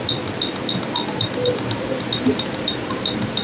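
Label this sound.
mouse click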